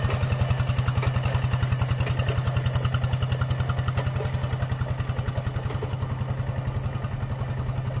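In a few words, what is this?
hand tractor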